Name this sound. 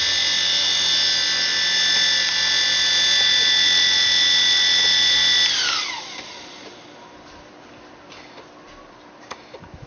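toy helicopter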